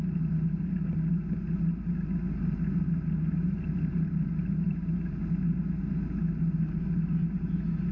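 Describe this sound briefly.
Steady drone of a 21-foot Chaparral bowrider under way at constant cruising speed, the engine mixed with the rush of water and air at the bow.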